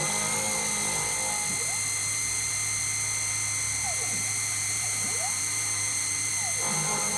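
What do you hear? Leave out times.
Home-built CNC router's belt-driven spindle running with a steady high-pitched whine while a small bit bores a hole in plywood.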